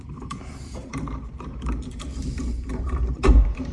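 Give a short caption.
Scattered light clicks and taps of a screwdriver and copper wires being handled at an electrical switch box, as the wires are unhooked from an old three-way toggle switch.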